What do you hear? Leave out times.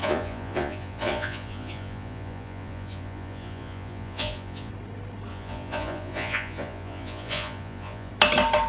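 A spoon knocking and scraping against a large aluminium cooking pot as mutton and spices are mixed: irregular clicks and clatters, some ringing briefly.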